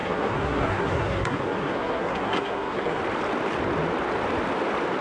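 Shallow river rushing over rocks in a riffle: a loud, steady rush of water, with a couple of faint ticks.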